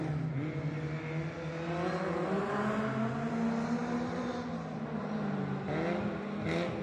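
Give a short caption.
A race car's engine being driven hard, its pitch climbing and dropping again and again as it revs and shifts.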